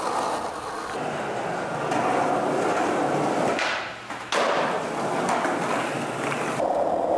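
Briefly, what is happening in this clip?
Skateboard wheels rolling over asphalt and concrete, broken by the sharp clack of boards popping and landing. The rolling noise changes abruptly several times.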